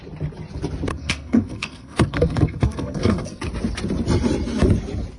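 A large cardboard bicycle shipping box being opened and handled: irregular taps, scrapes and rustles of cardboard and packaging, with a louder knock about four and a half seconds in.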